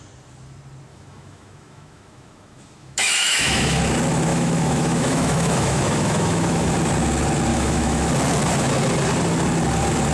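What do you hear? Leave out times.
A few light clicks.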